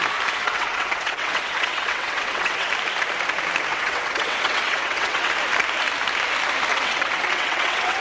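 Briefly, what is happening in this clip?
A group of people applauding: many hands clapping steadily together.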